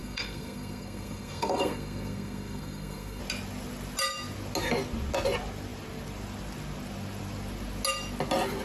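Metal spoon clinking and scraping against a nonstick frying pan and a ceramic plate while serving seafood marinara: a series of about eight sharp clinks, the loudest two ringing, about four and eight seconds in. A low steady hum runs underneath.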